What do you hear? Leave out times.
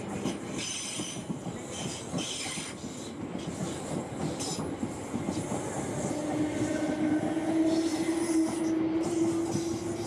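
A train running through the station.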